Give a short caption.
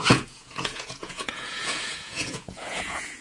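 Handling noise of tissue paper and a cardboard box being rummaged through: rustling and crinkling with small knocks and taps.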